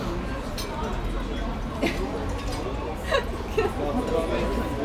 Yerevan, Arménie - Night ambiance
Along the Zatar pizza restaurant, evening ambiance with clients quiet discussions and loud traffic on the nearby Tigran Mets avenue.
Yerevan, Armenia, September 2018